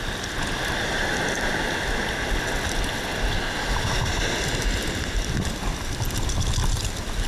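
Steady wash of ocean surf on a beach, with low wind rumble and a few faint ticks from a hook and lure being handled.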